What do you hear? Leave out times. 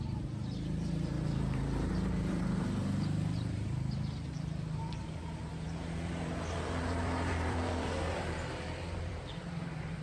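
Low engine rumble of nearby road traffic, swelling and fading as vehicles pass, with small birds chirping and a few sharp clicks.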